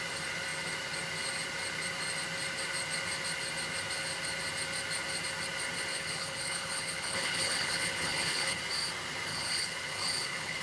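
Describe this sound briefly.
LIP 515 surface grinder spindle starting up.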